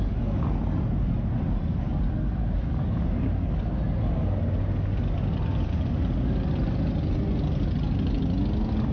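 Motorcycles riding slowly past in a continuous stream, mostly big cruiser bikes, making a steady deep engine rumble. Near the end one engine's pitch rises and falls as it is revved.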